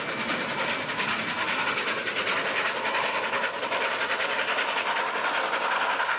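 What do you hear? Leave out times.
Steam-hauled passenger train passing close by.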